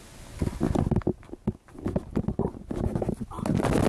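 Handling noise on a phone's microphone: a run of irregular knocks and thumps, then loud rubbing and rustling as the phone is covered near the end.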